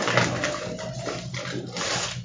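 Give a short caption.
Irregular rustling and handling noises in short, uneven bursts over a faint steady hum.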